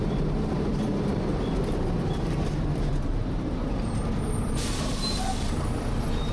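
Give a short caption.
Volvo B7TL double-decker bus's cooling fan whining over the running engine, heard from inside the bus.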